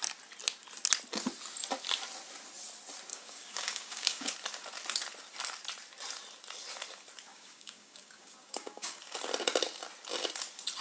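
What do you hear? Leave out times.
Irregular crinkling and crackling made of many small sharp clicks, with a few louder clusters.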